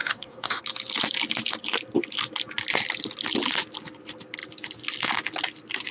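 Foil trading-card pack wrapper crinkling and crackling in the hands as it is torn open and peeled back.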